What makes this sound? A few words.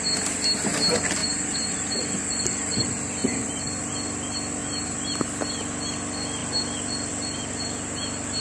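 chicks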